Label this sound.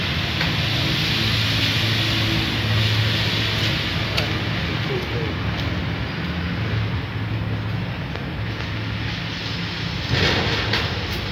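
ambience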